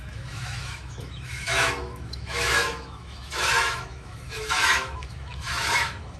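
Milk squirting by hand from a cow's teats into a steel bucket: five hissing squirts about one a second.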